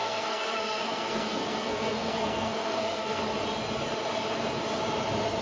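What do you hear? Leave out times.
Empty GDT iron-ore gondola wagons rolling past steadily, steel wheels clattering on the rails, with a steady high ringing whine from the wheels over the rolling noise.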